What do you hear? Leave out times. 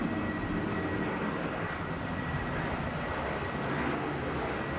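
Jet airliner engines running with a steady rushing noise and a high whine.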